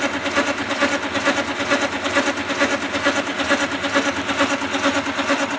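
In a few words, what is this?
lathe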